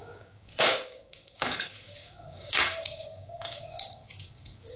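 Pre-cut cardboard parts being pushed out of a die-cut card sheet: two sharp snaps about two seconds apart, with lighter clicks and rustling of the card between them.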